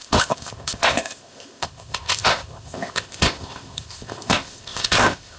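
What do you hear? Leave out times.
Perforated cardboard doors of an advent calendar box being pressed in and torn open.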